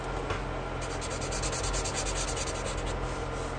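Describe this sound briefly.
Felt-tip Promarker nib rubbing on brown paper in short colouring strokes.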